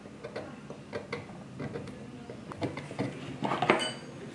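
Steel pick scraping and picking at fossil bone and its sediment matrix, a string of small irregular ticks and scrapes, a few a second. A denser, louder run of scrapes comes near the end.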